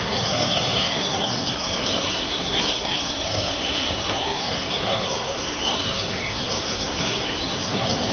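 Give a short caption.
Many small birds chirping and twittering.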